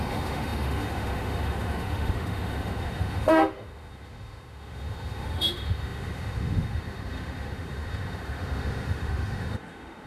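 A loaded sugarcane dump truck's diesel engine running as it pulls away, with one short horn toot about three and a half seconds in. The engine sound drops away suddenly near the end.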